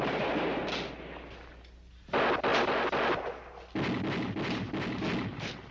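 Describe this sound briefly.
Sustained machine-gun and small-arms fire, nearly continuous.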